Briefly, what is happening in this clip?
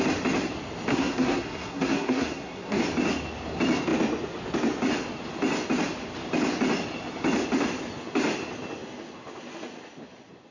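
A long freight train of container flatcars passing close by.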